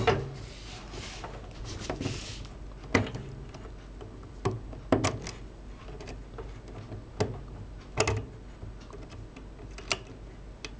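Light rustling, then scattered sharp metallic clicks every second or two as push-on spade connectors are worked off the terminals of a microwave oven's control unit by gloved fingers.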